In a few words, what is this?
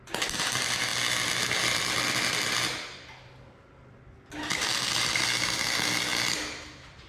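welder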